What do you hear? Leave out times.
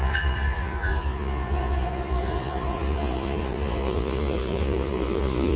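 Norfolk Southern freight train passing close by.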